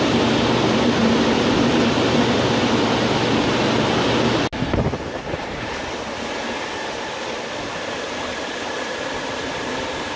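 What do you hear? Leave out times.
Aqua Vulcan 7.5 kW aerator churning wastewater: a loud, steady rush and splash of turbulent water with a low hum beneath.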